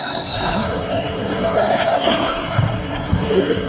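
A referee's whistle blows one short, high blast of under a second, followed by the voices of people talking around the mat and a few dull thuds.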